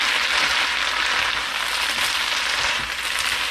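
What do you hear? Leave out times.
Water spinach and garlic sizzling in a nonstick wok as they are stir-fried, a steady frying hiss, with occasional light taps as wooden chopsticks toss the greens against the pan.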